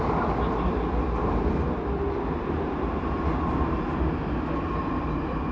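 Prague metro train running through a tunnel, heard from inside the carriage: a steady, loud rumble with a faint held whine.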